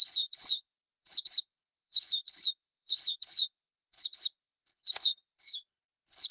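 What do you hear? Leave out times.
Red munia (red avadavat) giving its flock-calling contact call.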